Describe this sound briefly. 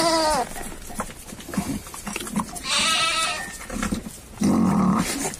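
Sheep bleating around a ewe that has just lambed.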